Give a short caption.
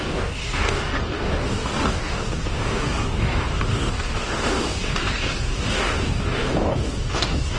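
Mountain bike descending a rocky dirt trail: tyres rolling over dirt and stones with frequent knocks and rattles from the bike over bumps, under heavy wind rumble on the camera microphone.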